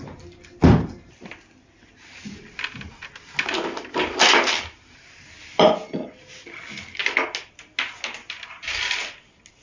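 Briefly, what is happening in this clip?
Household handling noises.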